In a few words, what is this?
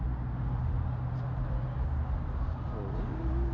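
car engine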